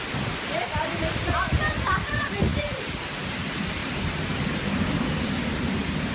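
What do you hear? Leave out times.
Steady, loud rain falling, an even hiss of downpour, with faint voices in the background.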